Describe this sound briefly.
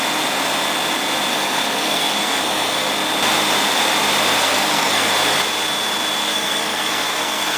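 Rotax 912 flat-four engine and propeller of a Skyranger microlight droning steadily in cruise, heard from inside the cockpit with wind rush.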